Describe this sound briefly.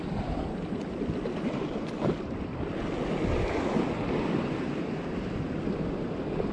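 Sea waves washing and foaming against a rock ledge, with wind buffeting the microphone.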